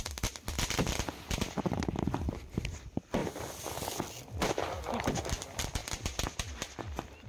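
Aerial fireworks bursting overhead in a rapid, irregular string of cracks and crackling pops, with a few louder bangs among them.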